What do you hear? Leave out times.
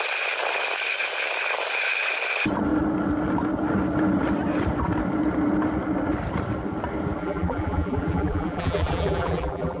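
Wind rushing over the microphone together with the hum of the Gotway Nikola Plus electric unicycle's hub motor as it is ridden.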